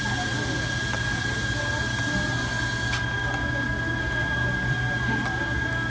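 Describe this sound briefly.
Steady electrical hum with a constant high-pitched whine over it, with faint voices in the background.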